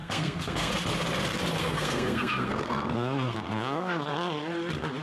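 Skoda Fabia WRC rally car's turbocharged four-cylinder engine at full race throttle, arriving loud about a quarter second in and then revving up and down in quick swings as the car slides round a tight hairpin, with tyres skidding on the tarmac.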